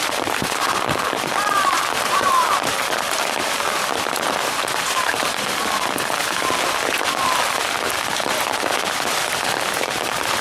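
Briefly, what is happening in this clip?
Steady rain falling, with many separate drops ticking sharply close to the microphone.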